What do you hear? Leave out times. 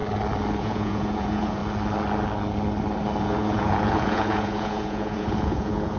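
Indian Coast Guard HAL Dhruv twin-turbine helicopter hovering low and slowly climbing with a load slung on a long line: a steady rotor and turbine hum with a strong low tone.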